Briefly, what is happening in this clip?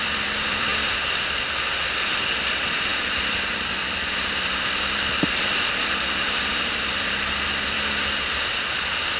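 Steady engine drone with a rushing noise, as from a moving vehicle.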